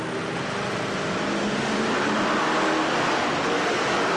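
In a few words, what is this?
monster truck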